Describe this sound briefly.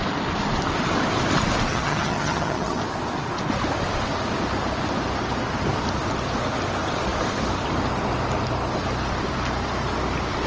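Steady rush of creek water around a small boat drifting downstream, with some wind on the microphone.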